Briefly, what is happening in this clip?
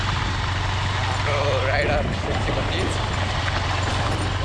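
Motorcycle engine running steadily while riding, with wind rushing over an action camera's microphone.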